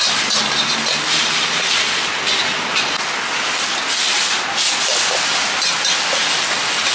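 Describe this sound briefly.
Egg, chicken and squid sizzling loudly in a hot wok, with a steel spatula scraping and clacking against the pan as the food is stirred and tossed.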